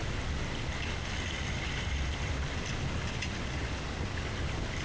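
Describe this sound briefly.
Water washing and splashing along the hull of a C&C Mirage 24 sailboat under sail, with low wind buffeting on the microphone that comes and goes and scattered light clicks. No engine is running.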